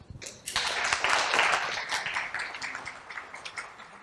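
Audience applauding, swelling in the first second and tapering off toward the end.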